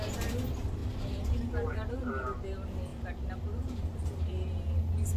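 Steady low rumble of a moving airport shuttle bus, heard from inside the cabin.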